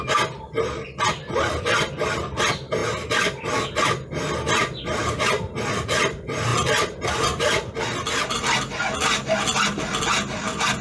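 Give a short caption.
A hacksaw cutting into a clamped wooden board in quick, even back-and-forth strokes, making a row of relief cuts down to a marked outline.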